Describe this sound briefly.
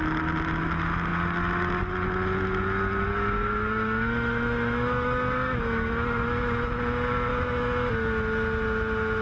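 750cc superbike engine at racing revs, recorded onboard.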